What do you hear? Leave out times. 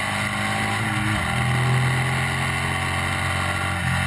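Classic racing sidecar outfit's engine at speed, heard on board.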